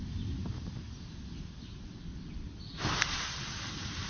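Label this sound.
pyrotechnic star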